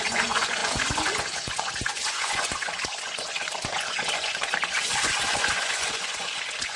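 Hot mustard oil in an aluminium kadhai sizzling and crackling with many small pops as whole boiled eggs are dropped in one by one. The sizzle starts suddenly as the first egg goes in and stays loud.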